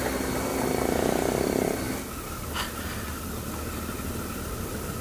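A 2015 Triumph Tiger 800's three-cylinder engine running under way on a dirt track, heard from a helmet camera. It is a little louder for the first two seconds, then eases to a steadier, lower level.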